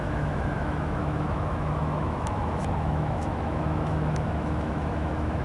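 Steady low rumble and hum of distant motor vehicle noise, with a few faint, short high ticks in the middle and once near the end.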